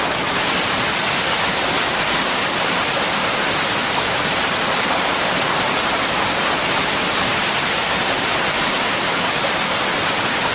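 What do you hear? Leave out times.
A steady, even hiss with nothing else standing out: no motor whine, knocks or voices.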